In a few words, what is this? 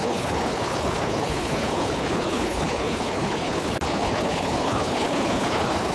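car road noise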